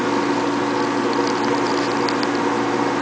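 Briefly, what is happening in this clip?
A steady hum made of several held tones.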